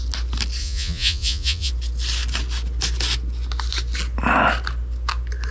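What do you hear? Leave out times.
Blue painter's tape crinkling and crackling as a strip is handled and pressed down over a wire: a run of small sharp crackles.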